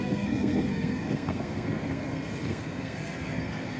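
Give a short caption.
Kobelco hydraulic excavator's diesel engine running under load, its hum rising and falling as the hydraulics work the boom and bucket through digging and dumping soil, with occasional knocks.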